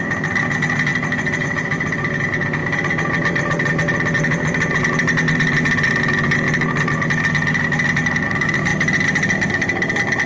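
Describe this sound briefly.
Suzuki GT250 X7's two-stroke parallel-twin engine idling steadily, with a steady high-pitched tone running through it.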